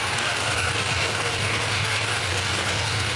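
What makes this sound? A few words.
motorcycle engine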